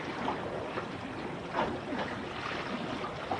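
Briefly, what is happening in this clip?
Water rushing and slapping against the hull of a Finn dinghy under sail, with irregular splashes over a steady wash, and wind.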